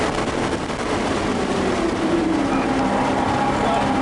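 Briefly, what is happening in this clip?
Porsche 930 Turbo's air-cooled turbocharged flat-six running hard at track speed, heard from inside the cabin. The engine note holds steady.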